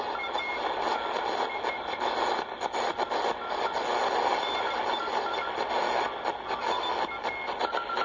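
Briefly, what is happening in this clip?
Shortwave static and hiss from a Grundig field radio tuned around 7025 kHz, with short repeated beeping tones coming and going through the noise.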